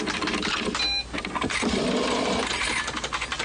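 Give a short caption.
Manual typewriter being typed on fast, the keys clacking in quick runs.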